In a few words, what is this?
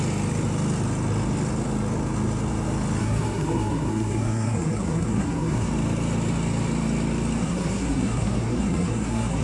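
off-road vehicle engine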